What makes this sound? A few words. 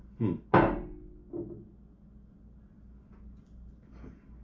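glass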